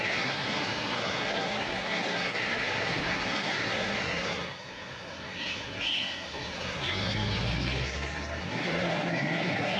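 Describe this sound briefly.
Jeep engine running as it drives along a rough road, with birds chirping now and then.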